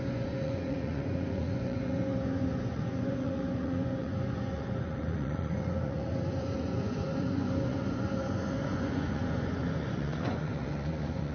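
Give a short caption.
Sumitomo hydraulic excavator working while loading trucks, its diesel engine running steadily under load. A steady high whine sits over the engine, and lower tones come and go and bend in pitch now and then as it works.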